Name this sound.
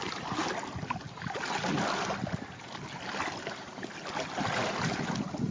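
water splashing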